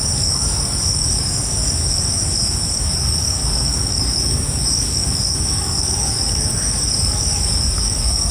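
Insects chirring in a continuous high-pitched drone, over a low rumbling background noise.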